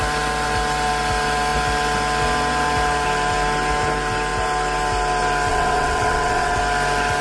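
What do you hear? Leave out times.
Speedboat engine running steadily at speed while towing, over the rush of churning wake water.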